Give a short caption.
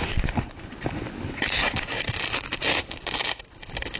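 Close scraping and crackling handling noise on a body-worn camera.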